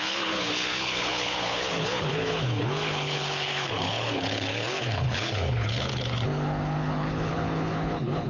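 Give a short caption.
The 1520-horsepower King Sling mega truck's engine revving hard and falling off again and again as the truck is driven at full effort over a dirt track.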